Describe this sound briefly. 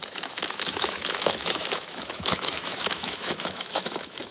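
Tissue paper and clear plastic packing wrap crinkling and rustling without a break as a hand rummages through a packed shipping box and unwraps an item.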